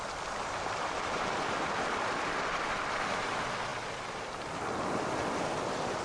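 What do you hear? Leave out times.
Small waves washing onto a rocky, shallow shore.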